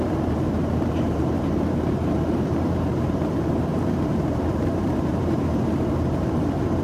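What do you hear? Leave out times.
Steady low rumble of a Boeing 737-700's CFM56-7B jet engines and rushing air, heard inside the passenger cabin.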